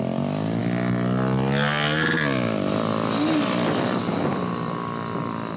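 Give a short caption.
Bajaj Pulsar NS 125's single-cylinder engine accelerating under the rider.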